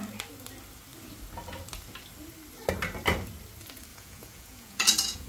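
Chopped onions sizzling as they fry in a pot, stirred with a wooden spatula, with several sharp clatters of utensil and cookware: one at the start, two near the middle and the loudest about five seconds in.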